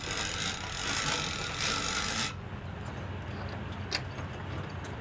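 Boat trailer winch strap being let out and pulled through the winch, a steady rasping rub that stops abruptly about two and a half seconds in. It is followed by a couple of light clicks as the strap hook is worked free of the bow eye.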